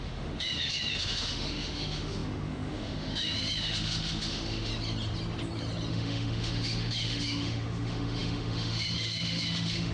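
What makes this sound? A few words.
parakeet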